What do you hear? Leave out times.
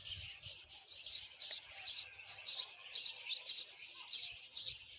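Common myna nestlings begging for food as they are fed.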